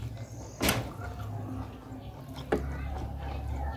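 Eating sounds from a person eating beef ribs and rice by hand: a sharp wet smack about a second in and a smaller one near three seconds, with faint mouth and finger clicks between, over a low steady hum.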